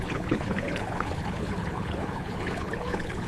Port de Châtillon73310 Chindrieux, France - Au bord de l'eau
Sur la digue Sud du port de Châtillon, clapotis dans les rochers, conversations de plage en arrière plan, le lac du Bourget s'étend de toute sa longueur.